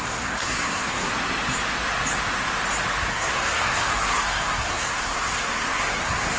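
Outdoor ambience: a steady hiss with small high chirps repeating about twice a second, and a single sharp click about half a second in.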